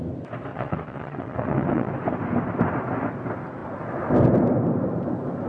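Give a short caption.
Thunderstorm: continuous rumbling thunder over steady rain.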